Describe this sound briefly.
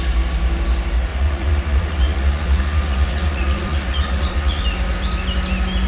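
Diesel locomotive hauling a heavy freight train in the distance: a low engine rumble with a hum that slowly rises in pitch as it approaches. Small birds chirp throughout.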